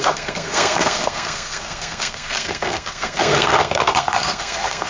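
Rustling and scraping of a Mountainsmith Hot Box Hauler's nylon fabric and mesh pocket as a small propane cylinder is pushed into the pocket and the pocket is handled. The sound is an irregular run of rustles and scuffs with no steady tone.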